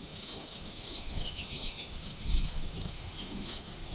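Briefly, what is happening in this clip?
Insects chirping: a steady high-pitched trill.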